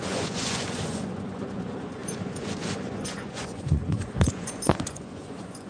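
Handling noise from a phone being moved about: a second or so of rustling, then several sharp clicks and knocks, the last one about four and a half seconds in.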